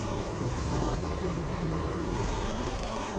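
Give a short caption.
Engines of a group of dirt bikes and the camera rider's machine running along a street under heavy wind rush on the camera.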